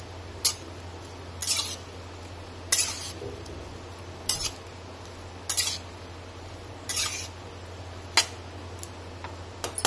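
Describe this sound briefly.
Spatula knocking and scraping against a metal kadhai as jackfruit pieces are stirred in oil.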